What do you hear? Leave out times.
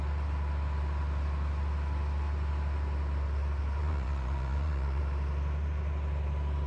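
Komatsu D60P bulldozer's diesel engine running steadily, a heavy low drone with a thin steady whine above it.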